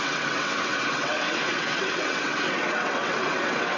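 Water hose spraying hard onto the cellar floor and the wine press, a steady rushing hiss with a faint steady machine hum underneath.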